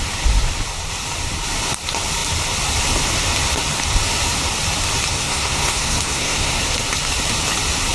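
Chanterelle mushrooms sizzling steadily in a hot frying pan, with scattered small pops and crackles.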